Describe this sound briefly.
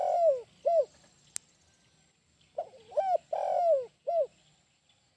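Spotted dove cooing.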